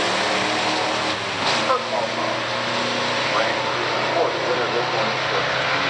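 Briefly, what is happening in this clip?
Two V8 muscle cars, a 1972 Ford Gran Torino Sport and a 1962 Chevrolet Corvette, at full throttle side by side in a drag race, running hard down the strip and pulling away.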